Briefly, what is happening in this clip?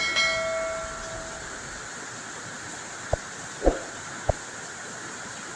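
Heavy rain falling steadily on the leaves of a mango tree.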